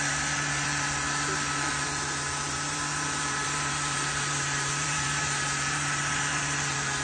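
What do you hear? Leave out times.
A steady hiss.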